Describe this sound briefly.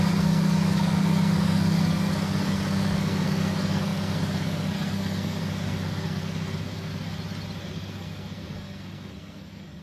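John Deere 8530's 9.0-litre six-cylinder diesel working under load as it pulls a seed drill, a steady deep drone.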